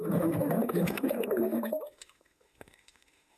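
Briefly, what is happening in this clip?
Pool water splashing and gurgling around a waterproof action-camera housing as it dips in and out of the water. The sound is loud and choppy.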